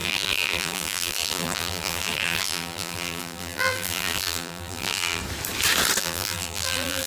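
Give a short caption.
Latex exam gloves rubbed, stretched and slapped close to the microphone: crinkling with many sharp snaps and a few short squeaks of rubbed latex.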